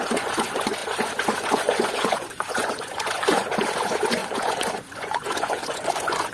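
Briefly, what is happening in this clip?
Water sloshing and splashing in a plastic tub as a hand swishes a muddy toy tractor through it, washing off the mud.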